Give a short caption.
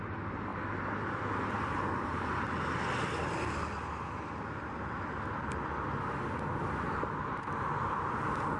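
Road traffic: a steady hum of motor vehicles.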